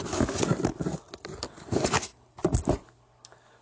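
Handling noise: a rapid jumble of rustling, scraping and knocks for about three seconds, then only a few faint clicks.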